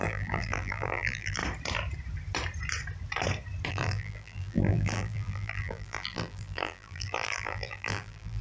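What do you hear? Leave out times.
Domestic cat chewing small treats, a run of irregular crisp crunches.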